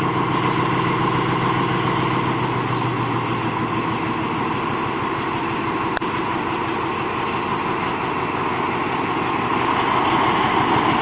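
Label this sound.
diesel locomotive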